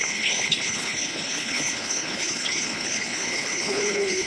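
An insect chirping in a steady, even rhythm of about three high-pitched pulses a second, faint against the forest background.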